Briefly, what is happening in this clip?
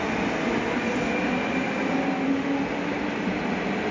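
JR 201 series electric train accelerating away from a station, with the whine of its armature chopper control over wheel and rail noise.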